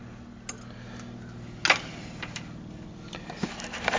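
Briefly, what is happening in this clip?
Handling noises at a workbench over a faint low hum.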